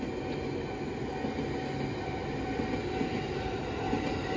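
Ex-JR 205 series electric commuter train (KRL) running past on the rails: a steady rumbling wash of wheel and track noise. A thin steady tone sits above it and fades out near the end.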